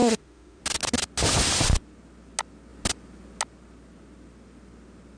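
Playback of a purported EVP recording: a brief, distorted voice-like sound that falls in pitch at the start, then about a second of crackling static-like noise bursts, three sharp clicks, and low hiss.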